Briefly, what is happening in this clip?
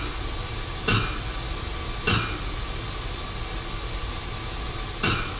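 Hammer blows on a manhole cover, picked up through a fiber-optic cable by a distributed acoustic sensing system and played back as sound, over a steady hiss.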